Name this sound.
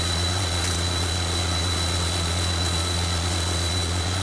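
car engine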